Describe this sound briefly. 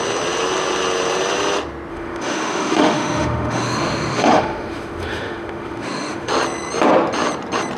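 Drill-driver motor whining in short runs as it drives a screw into a UX6 drywall plug in plasterboard.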